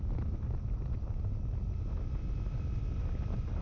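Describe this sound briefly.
Riding sound of a faired sport motorcycle: wind buffeting the microphone over the running engine.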